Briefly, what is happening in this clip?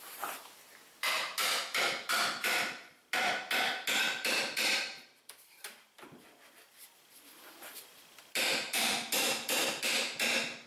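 Hammer tapping thin wooden wedges into the gap between a workbench top and its leg to break the long-joined top loose from the leg tenons.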